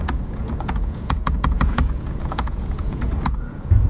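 Computer keyboard being typed on: a quick, uneven run of about a dozen keystrokes over a steady low hum.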